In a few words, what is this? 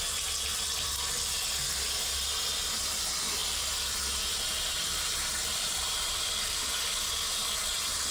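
water tap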